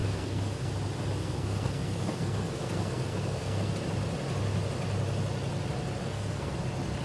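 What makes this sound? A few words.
train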